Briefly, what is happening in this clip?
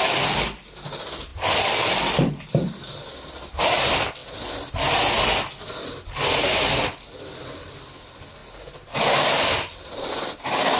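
Plastic carpet rake dragged back and forth through thick carpet pile.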